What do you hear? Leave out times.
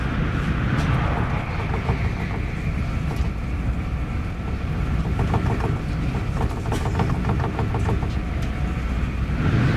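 Inside the carriage of an SJ X2000 train running at speed: a steady low rumble of the train in motion.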